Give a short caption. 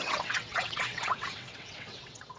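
Hands sloshing and splashing water in a basin of sewer mud, washing out the suspended silt so that only the heavy matter stays behind.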